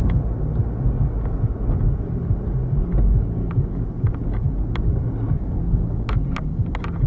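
Steady low road and engine rumble inside a moving car, picked up by a dashcam, with a scattering of light clicks, several close together near the end.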